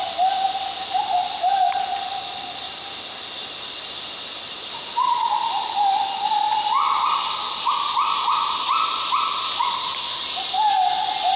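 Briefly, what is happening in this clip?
Bornean gibbons calling.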